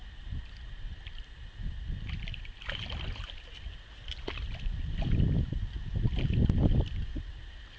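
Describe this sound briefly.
A hooked carp splashing and swirling at the surface as it is played in to the bank and drawn into a landing net.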